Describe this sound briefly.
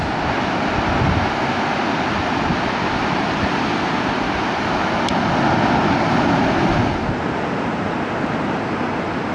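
Steady rush of ocean surf, with wind on the microphone.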